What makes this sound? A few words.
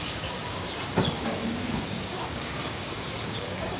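animal call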